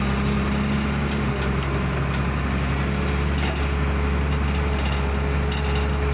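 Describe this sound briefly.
Hydraulic excavator's diesel engine running steadily under load while the arm digs mud from a ditch.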